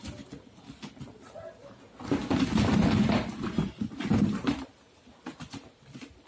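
Rustling and knocking of handwoven plastic-wire baskets being lifted and handled, in two loud bursts around the middle.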